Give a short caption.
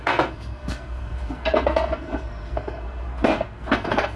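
Hand tools and loose interior parts clinking and knocking against metal in a car's cabin as the interior is taken apart.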